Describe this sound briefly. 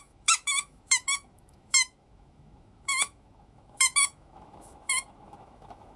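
Squeaker in a plush snake dog toy squeezed by hand over and over, giving about twenty short, high-pitched squeaks in irregular clusters, some in quick runs.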